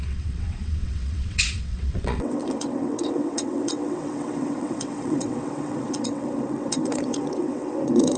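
Plastic oil funnel and oil bottle being handled at a motorcycle's oil filler while oil is added: scattered light clicks and taps over a faint steady hum.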